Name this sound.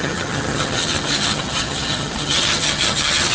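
dough rolling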